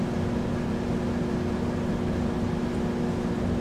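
Steady room hum and hiss, with a constant low drone like a fan or appliance running.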